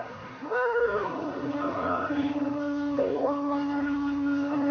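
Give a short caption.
Vacuum-tube shortwave receiver whistling through its speaker as it is tuned to the test transmitter's signal.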